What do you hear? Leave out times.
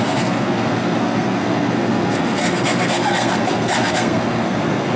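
A blade sawing through lamb rib bones along the spine, one bone at a time.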